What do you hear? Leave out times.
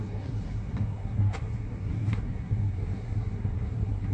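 Feller buncher's diesel engine idling steadily with a low, even hum, with scattered light clicks and knocks over it.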